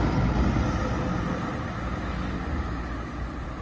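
Mazda MX-5 NC's power retractable hard top closing: its roof mechanism whirs steadily over a low rumble, slowly getting quieter.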